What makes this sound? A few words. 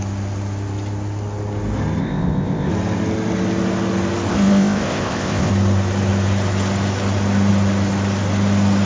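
motorboat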